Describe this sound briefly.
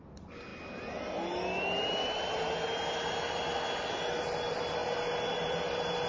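Airbot Supersonics Aura cordless stick vacuum running with a steady motor whine and the rush of air.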